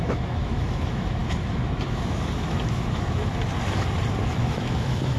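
Wind blowing across the microphone outdoors: a steady low hiss with a few faint ticks.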